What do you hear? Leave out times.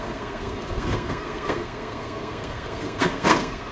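Metal top cover of a power amplifier being worked loose and lifted off its rusted chassis: scattered metal knocks, rattles and scraping.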